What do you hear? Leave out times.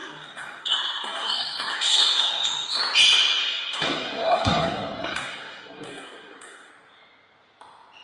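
Table tennis rallies: the plastic ball clicking off the table and the rubber bats in quick exchanges, each hit ringing briefly in the hall. The rallies are separated by short pauses between points.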